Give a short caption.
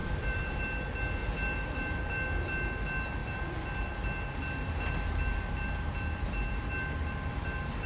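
Intermodal freight train of trailers on flatcars rolling past: a steady rumble of wheels on the rails.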